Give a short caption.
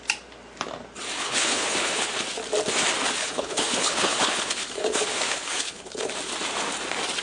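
Foam packing peanuts rustling and crunching as hands dig through them in a cardboard box. A few scattered clicks come first.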